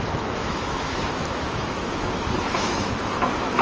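Steady rushing noise of wind blowing across the camera microphone on an exposed height.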